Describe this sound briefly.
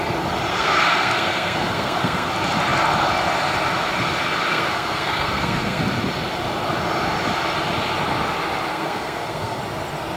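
Airbus A320 jet engines running at low taxi power as the airliner rolls slowly along the runway: a steady engine noise with a faint whine, swelling a little now and then.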